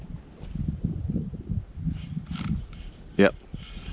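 Fishing reel being cranked as a fish is played on a bent rod, with a sharp knock about three and a half seconds in.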